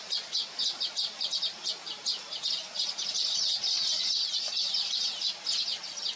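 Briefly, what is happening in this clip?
Baya weavers chattering at their nest colony.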